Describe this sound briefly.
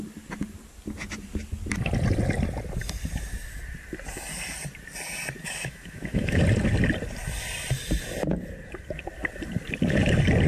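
A scuba diver breathing underwater.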